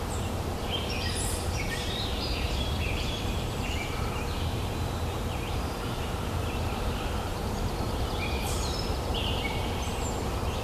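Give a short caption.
Small birds chirping and calling over and over, many short calls overlapping, over a steady background noise.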